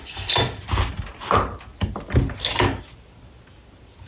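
About seven sharp knocks and clicks, roughly two a second, as a chainsaw's body and recoil starter are handled on a workbench; quiet after about three seconds.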